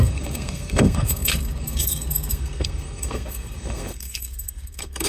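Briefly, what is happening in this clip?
Car keys jangling on a flip-key fob while a van door is opened and the driver gets in.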